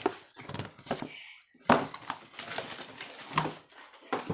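Packaging being rummaged through in a laptop box: rustling and crinkling with several sharp knocks as items are handled and lifted out. The loudest knock comes about two seconds in.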